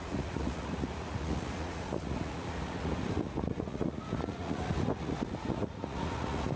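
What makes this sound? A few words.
train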